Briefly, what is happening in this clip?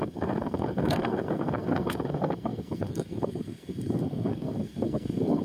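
Wind buffeting the microphone, a continuous rough rumble with rustling and scattered light clicks.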